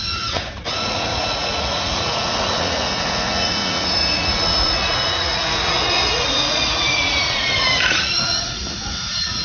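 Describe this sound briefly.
Electric drive of a radio-controlled beach wagon running with a steady mechanical whine made of several high tones.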